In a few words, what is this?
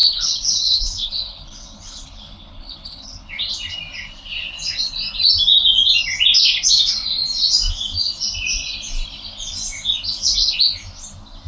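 songbirds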